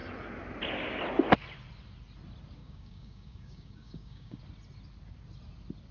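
Cricket crowd applauding and cheering a six, swelling briefly and ending in two sharp cracks about one and a half seconds in, after which it cuts off abruptly. Then quiet ground ambience with a few faint knocks.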